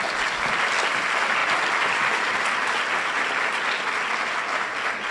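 Audience applauding: many hands clapping steadily, tapering off near the end.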